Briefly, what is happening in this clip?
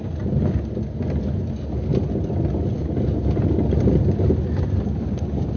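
Car-cabin road noise on a rough unpaved dirt road: a steady low rumble of tyres and suspension, broken by scattered small knocks and ticks of gravel and bumps.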